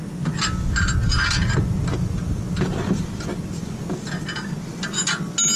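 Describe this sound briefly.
Scattered metallic clicks, clinks and knocks of hand tools and parts at a car's front brake caliper and wheel hub.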